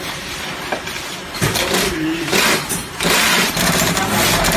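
Siruba post-bed industrial sewing machine running, stitching boxing-glove panels. It is quieter for the first second and a half, then runs steadily with a few louder surges as the panel is fed through.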